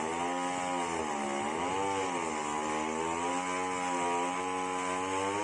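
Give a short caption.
Two-stroke chainsaw ripping lengthwise through a large merbau log, running loud and steady.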